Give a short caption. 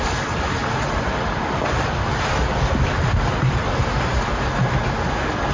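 Soft pats and taps of hands pressing pizza dough out flat on a floured wooden board, over a low steady rumble.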